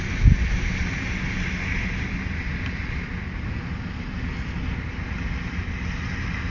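Storm wind buffeting the microphone: a steady low rumble with a hiss above it, and one loud low bump about half a second in.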